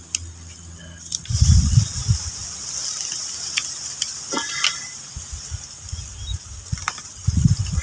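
Scattered light clicks and rattles of a rubber-powered spear gun being handled and reloaded, with two dull bumps, about one and a half seconds in and near the end.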